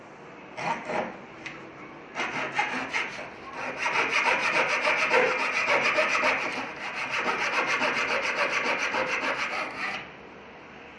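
Small hand frame saw with a thin blade (an 8-in-1 multi-blade hand saw) cutting across a wooden board. It starts with a few short strokes, then saws with fast, even back-and-forth rasping strokes for about eight seconds and stops shortly before the end.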